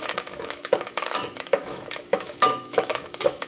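Tempering of mustard seeds, urad dal, fennel and curry leaves sizzling and crackling in hot ghee and oil, with a wooden spoon stirring and knocking against the stainless steel pot in many short, irregular clicks.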